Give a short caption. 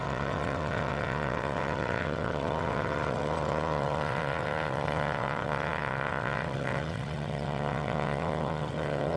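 Cessna 182T Skylane's fuel-injected Lycoming IO-540 six-cylinder engine and propeller running at low power as the plane taxis, a steady drone.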